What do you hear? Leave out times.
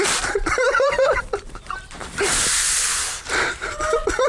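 Wordless vocal sounds from a person, a voice rising and falling.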